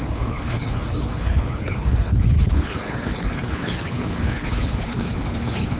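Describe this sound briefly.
Low, uneven wind rumble on a phone microphone.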